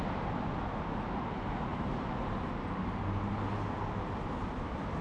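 Steady rumble of road traffic, with a low engine hum swelling briefly about three seconds in.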